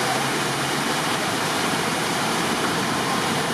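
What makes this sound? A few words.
fountain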